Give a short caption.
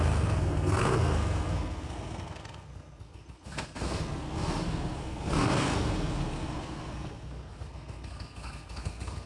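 A 1991 Harley-Davidson Electra Glide's 1340 cc Evolution V-twin idling with its uneven beat.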